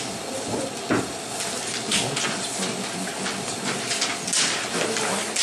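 Scattered rustles, taps and clicks of paper sheets and desks being handled in a classroom, with two sharper knocks near the end.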